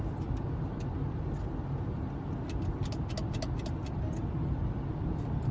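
Steady road and engine noise inside a car cabin while driving at highway speed, with scattered faint ticks, most of them about two and a half to three and a half seconds in.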